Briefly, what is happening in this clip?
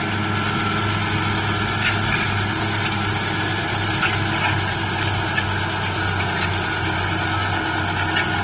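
John Deere 6210R tractor's six-cylinder diesel running steadily while pulling a Pöttinger Terradisc 4000 disc harrow through the field.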